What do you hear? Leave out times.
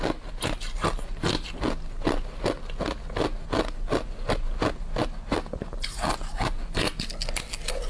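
Clear ice being chewed and crunched between the teeth.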